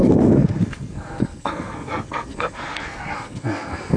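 Heavy panting breaths of a climber close to the microphone, from the effort of climbing at high altitude; loudest in the first second, then softer.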